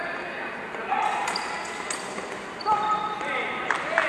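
Echoing voices in a large sports hall, with a sharp knock about three seconds in that leaves a short ringing tone.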